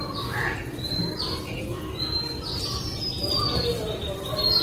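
Small birds chirping: a string of short, high calls, several falling in pitch, with a quicker run of calls near the end.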